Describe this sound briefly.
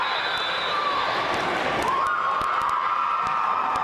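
Volleyball players and spectators cheering and shouting in a gym right after a point, with many overlapping held calls.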